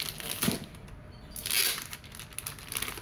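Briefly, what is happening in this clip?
Clear plastic bag crinkling and rustling as it is worked off and pulled away from a hard plastic gun case, in a long run of small crackles with a few sharper, louder crackles.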